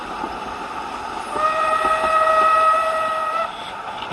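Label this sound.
steam whistle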